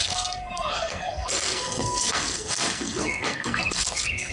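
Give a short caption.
Malabar spinach vine leaves rustling as its flower-bud shoots are picked by hand.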